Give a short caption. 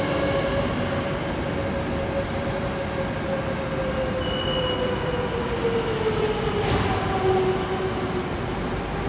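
Madrid Metro Ansaldobreda 9000-series train giving off a steady electrical whine of several tones.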